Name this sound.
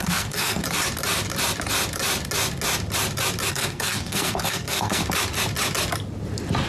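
spray bottle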